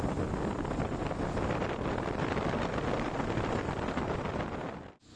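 Heavy wind buffeting the microphone over the rumble of a moving vehicle on the road, cut off abruptly near the end. Right after the cut, a steadier, even engine hum starts.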